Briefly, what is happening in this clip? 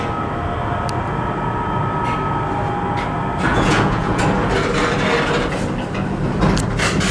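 Hydraulic elevator in motion: the pump motor hums steadily, with a whine of several steady tones while the car travels.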